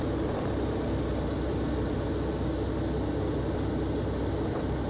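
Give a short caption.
Nanchang CJ-6's nine-cylinder radial engine and propeller running steadily, heard from inside the cockpit.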